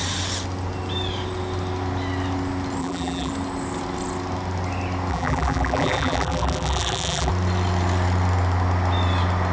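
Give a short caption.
Small birds calling repeatedly in short chirps over a steady low hum.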